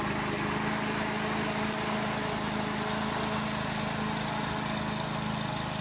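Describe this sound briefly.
Duricut 820 walk-behind rotary lawn mower's 159cc petrol engine running steadily as the mower is pushed through grass, cutting.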